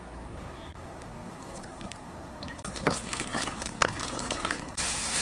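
Peanut oil poured from a plastic bottle onto minced pork filling in a bowl, a low trickle. A run of light clicks and knocks follows from about halfway, and a steady hiss takes over near the end.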